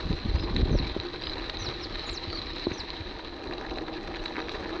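Mountain bike rolling over a dirt road, tyres crunching and the bike knocking and rattling over bumps, with a few short bird chirps between about a half and two and a half seconds in.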